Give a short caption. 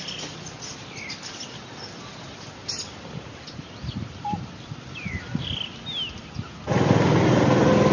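Outdoor ambience with a few short, high, falling chirps and small clicks.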